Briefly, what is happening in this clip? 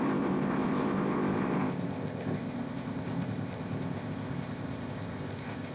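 Nissan Diesel FE6 six-cylinder diesel of a 1990 RM city bus, heard from inside the cabin, pulling hard and revving high in each gear.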